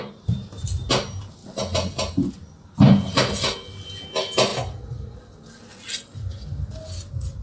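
Plastic rolling pin rolling cracker dough flat under cling film: the film crinkles and crackles over a low rolling rumble, with one sharp knock about two and a half seconds in.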